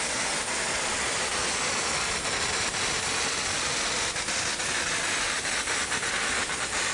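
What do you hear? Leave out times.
Compressed air hissing steadily through a wallboard texture hopper gun as it sprays thin drywall mud for an orange-peel finish.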